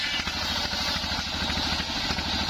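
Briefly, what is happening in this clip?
Homemade circular sawmill, its large blade belt-driven by a single-cylinder diesel engine, running steadily while it rips a waru log lengthwise. The hiss of the cut swells several times as the timber is pushed through.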